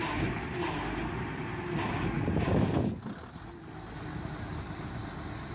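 Volvo EW145B wheeled excavator's diesel engine running, with a louder rushing surge about two and a half seconds in that cuts off suddenly.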